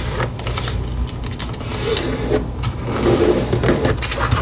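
Origami paper being folded and creased by hand: fingers pressing and sliding along the fold, with soft rustling and short scrapes of paper.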